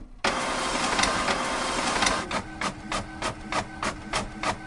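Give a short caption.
Typewriter typing: a few separate key strikes.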